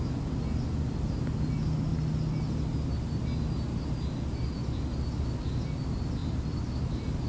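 Outdoor ambience: a steady low rumble with faint, short, high chirps repeating throughout.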